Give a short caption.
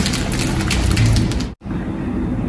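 Plastic cocktail shaker being shaken hard by hand, its contents rattling rapidly against the walls in a fast, even clatter.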